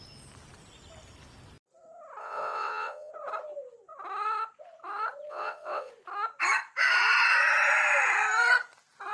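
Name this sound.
chickens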